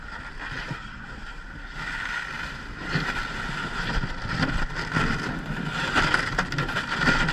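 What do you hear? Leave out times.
Ice canoe under way on the icy river: a steady rushing noise of the hull moving through water and ice, with wind on the microphone.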